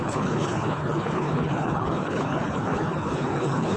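Steady city background noise, a traffic hum heard from high up.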